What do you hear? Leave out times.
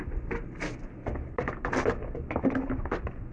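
Irregular clatter of kitchen utensils being handled and rummaged through.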